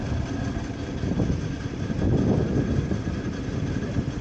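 Engine of well-drilling machinery running steadily.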